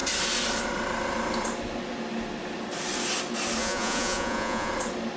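Gravity-feed airbrush spraying primer in short hissing bursts: one in the first second, then two more about three and four seconds in, over a steady low hum.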